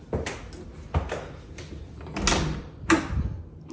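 An interior closet door's knob and latch clicking and the door being swung open, heard as a series of knocks and clicks, the loudest about two and a half and three seconds in.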